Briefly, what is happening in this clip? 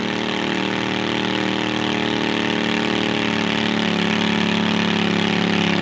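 Engine of a stock 20 hp garden tractor running hard under load as it pulls a weight sled, a steady drone that grows steadily louder as the tractor comes closer.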